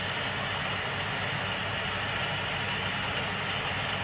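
Steady hum with an even rushing noise from the stove heating a steamer pot of boiling water.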